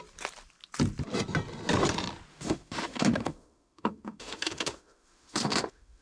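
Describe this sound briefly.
Irregular thunks, knocks and light rattles of camp cooking gear (stove, pots and containers) being handled and set out, with short pauses between bursts of handling.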